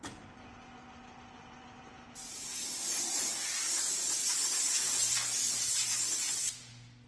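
A compressed-air blow gun hissing loudly for about four seconds as it blows off a lathe steady rest, cutting off sharply. A single knock comes about half a second in.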